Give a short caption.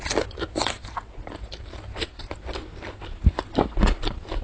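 Close-miked mouth sounds of a person eating rice and side dishes by hand: chewing with many sharp crunches and wet clicks, uneven and ongoing.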